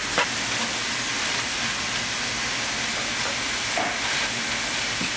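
Steady mechanical hiss with a low hum, with a few light knocks: two near the start and two or three in the second half.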